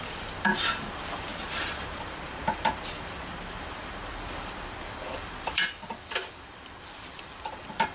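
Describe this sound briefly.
Bench drill press with a two-arm circle cutter cutting a disc out of a wooden board.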